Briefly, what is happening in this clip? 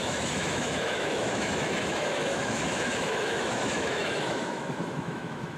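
A TEP70BS diesel locomotive hauling a passenger train.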